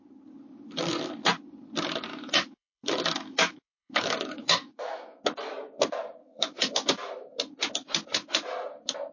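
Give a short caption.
Small magnetic balls clicking and snapping together as slabs of them are placed and pressed onto a magnet-ball build: many sharp, irregular clicks, with softer rattling between some of them.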